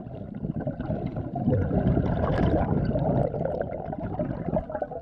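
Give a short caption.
Scuba diver breathing out through a regulator underwater.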